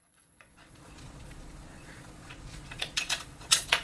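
Light metallic clicks and clatter of a steel U-bolt being slid through the holes of a motorcycle skid plate. A few sharp clicks come in the second half, over a faint low hum.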